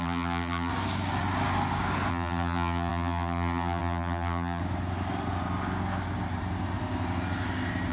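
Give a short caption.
Engines of vintage racing cars running as the cars drive slowly past one after another, among them an early Porsche 911's air-cooled flat-six.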